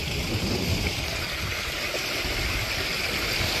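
Water running steadily down a partly iced-over backyard pond waterfall, an even rushing splash with a low rumble underneath.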